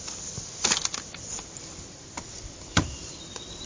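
A few light taps and knocks, the sharpest about three seconds in, over a faint steady high hiss.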